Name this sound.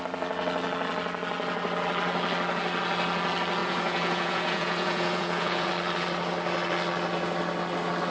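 helicopter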